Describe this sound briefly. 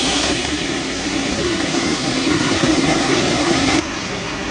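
ICE 3 electric high-speed train rolling in along the platform as it brakes.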